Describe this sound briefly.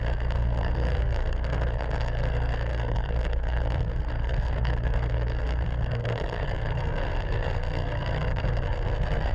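Minibike engine running steadily under way, its note shifting a few times as the speed changes, with wind noise on the microphone.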